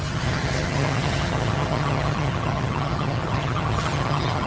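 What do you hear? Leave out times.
Emergency vehicle siren wailing over a steady low traffic rumble.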